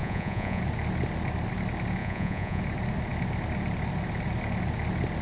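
Compact excavator's diesel engine idling steadily with a low, even drone.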